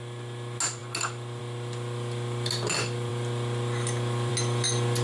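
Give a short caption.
Cutter change on a vertical milling machine.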